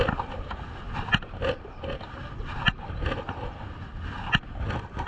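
A kayak on a river: water sloshing against the boat with a low rumble, broken by several sharp knocks and scrapes about a second and a half apart.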